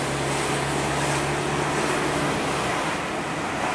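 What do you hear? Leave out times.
Car running along a street, heard from inside the cabin: a steady rumble of engine and tyre noise.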